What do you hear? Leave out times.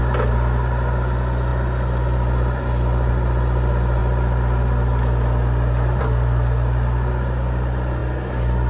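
Hyundai HX60A excavator's diesel engine running steadily as the machine digs at a tree's roots.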